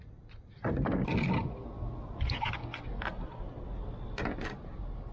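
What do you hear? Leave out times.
Scraping and crackling handling noises from hands working the rubber trim strip out of a pickup's roof channel.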